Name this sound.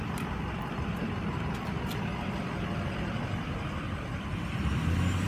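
vehicle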